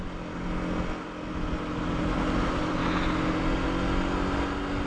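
Aprilia RS 125's single-cylinder four-stroke engine running steadily at cruising speed, under a constant rush of wind and road noise.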